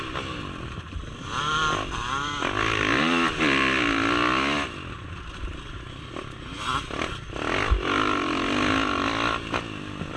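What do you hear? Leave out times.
Dirt bike engine revving up and falling back again and again as the bike is ridden hard over rough ground, with a few sudden jumps in the sound where the footage is cut.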